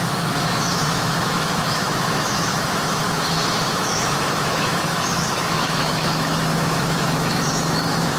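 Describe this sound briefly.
Outdoor ambience: a steady hiss and low hum, with small birds giving short, high chirps again and again throughout.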